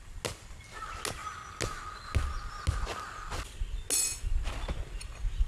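Club hammer driving a metal pin through a washer into weed-control sheeting: five strikes about half a second apart, then one louder blow with a bright metallic clink about four seconds in.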